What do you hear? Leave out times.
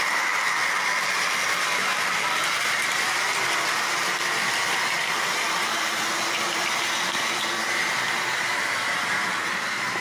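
Model railway train running around the layout, a rake of tank wagons rolling along the track with a steady whirring rush of wheels and motor.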